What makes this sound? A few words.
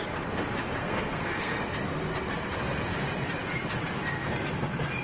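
steam train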